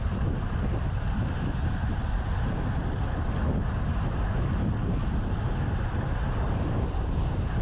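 Loud, steady wind noise rushing over the camera microphone of a road bike speeding downhill.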